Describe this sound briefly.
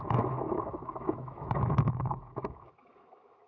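Water splashing and sloshing around the nose of a stand-up paddleboard, close to the camera, with many small sharp splashes.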